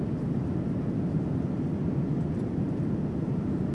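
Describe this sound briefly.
Steady, deep cabin roar of a Boeing 787-9 airliner in cruise, the engine and airflow noise as heard inside the cabin, even throughout with a couple of faint ticks.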